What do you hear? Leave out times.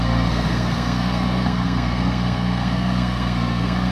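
Caterpillar 320D hydraulic excavator's six-cylinder diesel engine running steadily under digging load, with a few short sharp knocks from the working machine.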